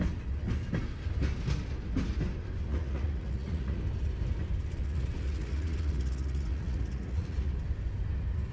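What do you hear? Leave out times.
Freight train led by an EMD SD70ACe-T4 diesel-electric locomotive rolling past: a steady deep rumble from the engine and train.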